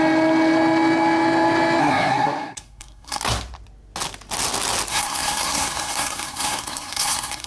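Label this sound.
meat grinder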